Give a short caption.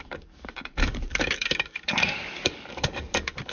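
Small metal hand tools working the parking brake cable adjusting nuts at the handbrake lever of a BMW E21.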